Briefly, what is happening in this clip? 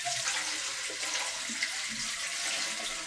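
Water running and splashing through a wire-mesh colander of boiled elbow macaroni into a sink.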